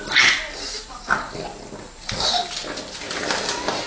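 A baby and a pug playing: a few short vocal sounds from the baby and small noises from the dog, the loudest about half a second in.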